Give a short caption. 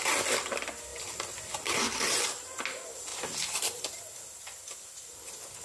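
Inner seal of a cocoa powder tin being peeled and torn off by hand, crinkling and tearing in irregular bursts.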